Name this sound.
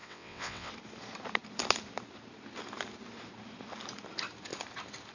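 footsteps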